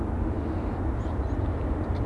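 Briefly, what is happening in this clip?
Steady low rumble of jet airliner engines, slowly growing a little louder.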